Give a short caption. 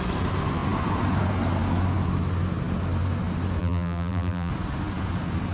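Road traffic: cars and motor scooters passing on a multi-lane street, a steady engine and tyre noise that swells and fades as each vehicle goes by.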